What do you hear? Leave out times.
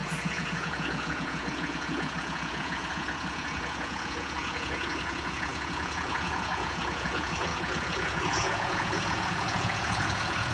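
Diesel engine of a Tokyo Metro rail-transport maintenance train running steadily as the cars roll slowly past.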